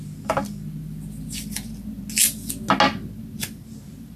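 Low-tack tape being pulled off its roll and broken into small pieces, heard as a few short noisy bursts, the two loudest about two and two and a half seconds in.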